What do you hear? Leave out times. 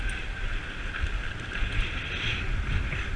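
Mountain bike tyres rolling over a dirt and gravel track, a steady rushing noise, with wind buffeting the microphone as a low, uneven rumble.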